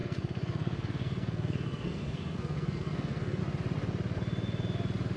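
Motorcycle engine running steadily while under way, with an even stream of firing pulses over road noise.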